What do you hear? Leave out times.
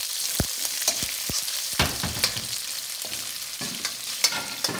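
Sliced onion and garlic sizzling in hot oil in a stainless steel wok, with a metal wok ladle scraping and clinking against the pan as the onion is stirred and tossed.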